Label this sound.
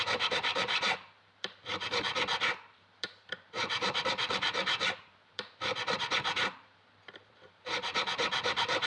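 file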